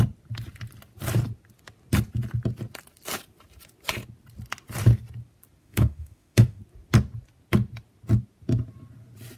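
Butter slime being poked, pressed and stretched by hand, giving off irregular crackling pops: the 'sizzles' of freshly opened slime.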